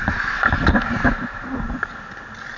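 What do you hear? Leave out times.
Ice hockey goaltender's skates scraping the ice and pads and stick knocking close to a helmet-mounted microphone, over a steady hum.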